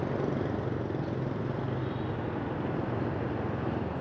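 Steady drone of a motorbike engine and road noise while riding through city traffic.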